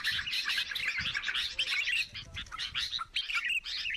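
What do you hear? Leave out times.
Dense, unbroken chorus of yellow-vented bulbuls (trucuk) and sooty-headed bulbuls (kutilang) chattering and calling over one another, played as a bird-trapping lure recording. Low sounds come and go beneath the chirping in a couple of places.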